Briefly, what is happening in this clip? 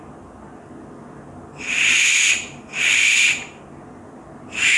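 Emergency whistle built into a paracord survival keychain's buckle, blown by bursts from a can of compressed air.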